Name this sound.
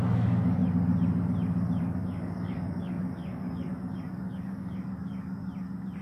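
bird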